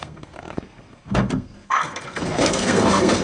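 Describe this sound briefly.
Clattering and knocks from an old cage lift's folding metal scissor gate, with Pomeranians barking.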